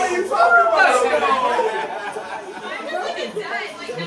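A group of people shouting and cheering together, loudest about a second in, then settling into excited overlapping chatter.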